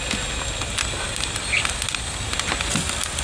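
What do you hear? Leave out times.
Charcoal fire under a spit-roasting whole pig crackling and popping irregularly, the sign of fat and juices dripping from the cooking meat onto the hot embers.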